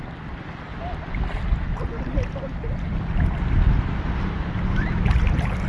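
Wind buffeting the microphone, a heavy, choppy low rumble, over light sloshing of shallow seawater around a person lying in it.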